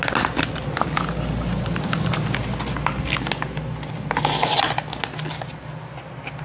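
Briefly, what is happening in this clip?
Foil retort ration pouch (24 Hour Meals) being torn open and crinkled as it is handled and squeezed out, with scattered sharp crackles and rustles.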